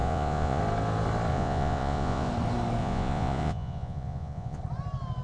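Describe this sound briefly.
Yamaha R15's single-cylinder motorcycle engine running steadily under way.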